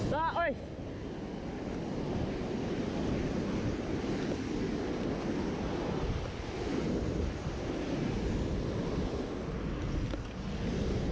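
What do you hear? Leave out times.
Steady rush of churning white water pouring out below a canal spillway, with wind buffeting the microphone.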